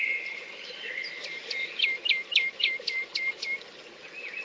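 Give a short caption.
Several woodland songbirds singing in early spring.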